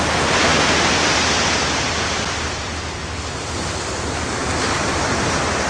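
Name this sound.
ocean waves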